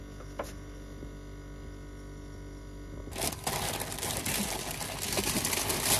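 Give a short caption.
Clear cellophane and tissue paper crinkling as they are folded and pressed around a flower bouquet.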